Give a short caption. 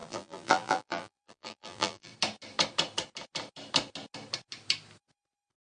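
Quick, irregular knocking and clatter of a kitchen utensil against a bowl as flour is sifted and mixed into biscuit dough.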